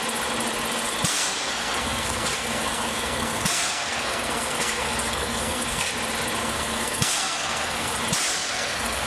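A large old stationary engine running slowly with its heavy flywheel turning, giving a sharp thump at uneven gaps of one to three seconds, over the steady hiss of a blowtorch flame held against the engine.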